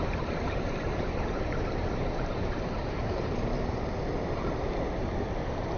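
Steady rush of turbulent water churning through a dam spillway.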